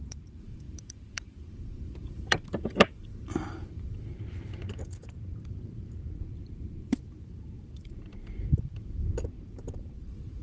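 Small clicks and rustling from hands handling fishing tackle (line, hook and a plastic bag) while tying on a hook, over a steady low rumble. The sharpest clicks come about two and a half seconds in, and there is a dull thump near the end.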